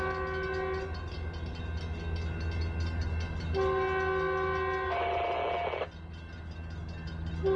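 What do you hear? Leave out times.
Approaching Metrolink commuter train's diesel locomotive horn sounding a multi-note chord: two long blasts.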